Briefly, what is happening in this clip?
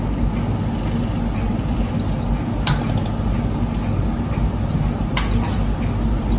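Short high beeps from a wax injector's Omron touchscreen control panel as its keypad is tapped, about five beeps spread through, with a few sharp clicks of the taps. A steady low machine hum runs underneath.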